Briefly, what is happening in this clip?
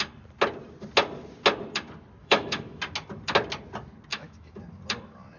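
A quick, irregular run of sharp metal clanks and knocks, about twenty, some ringing briefly: tools working on metal.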